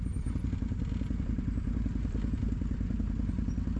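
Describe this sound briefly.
ATV engine running steadily at low revs while the quad rolls along a rough dirt trail.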